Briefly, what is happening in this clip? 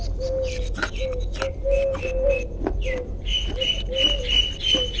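Birds calling: a short low note repeated many times.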